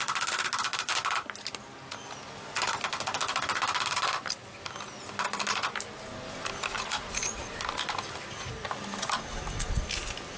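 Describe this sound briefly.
Rubber mallet tapping pallet-wood boards into place on a wooden box frame, in rapid runs of taps, with a couple of longer stretches of a cordless drill driving screws into the wood.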